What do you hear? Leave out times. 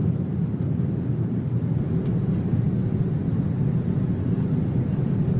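Jet airliner cabin noise as the aircraft rolls on the ground.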